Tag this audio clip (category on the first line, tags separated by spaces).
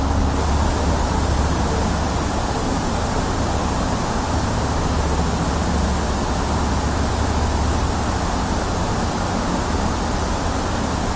Soundscapes > Nature
sound-installation raspberry-pi Dendrophone soundscape modified-soundscape weather-data alice-holt-forest artistic-intervention natural-soundscape field-recording phenological-recording nature data-to-sound